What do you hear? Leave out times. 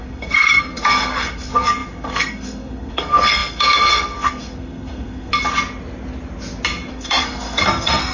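A metal spoon scraping and tapping against a small metal pan, in several bursts of clinks that each ring briefly, as fried grated apple is knocked out of it.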